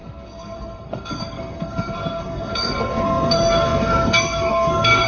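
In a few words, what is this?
steam locomotive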